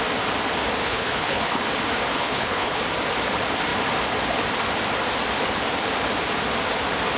Stream sound, Waterfall
Zoom H2n MS+ XY
Jiaoxi Township, 白石腳路199號, 7 December 2016